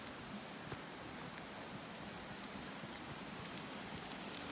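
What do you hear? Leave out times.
Metal dog collar tags jingling in quick, irregular clinks as the dogs walk, over a faint steady hiss.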